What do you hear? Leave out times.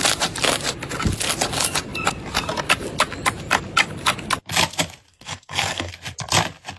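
Thick slime being stretched and worked by hand, with irregular popping and clicking.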